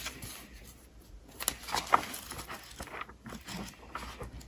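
Pages of an old hardcover book being turned by hand: a few faint, soft paper rustles and swishes.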